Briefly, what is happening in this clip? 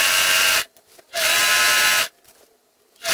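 Electric household sewing machine stitching in short bursts.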